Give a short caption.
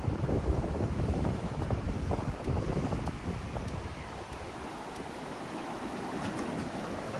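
Wind buffeting the microphone over the steady wash of small surf waves in shallow sea water.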